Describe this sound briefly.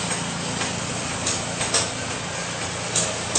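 Twin-engine widebody jet airliner at takeoff power on its takeoff roll, heard at a distance as a steady rushing noise with a low hum underneath and a few faint clicks.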